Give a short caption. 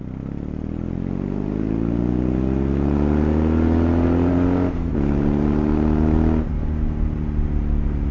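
BMW R18's 1,802 cc boxer twin engine.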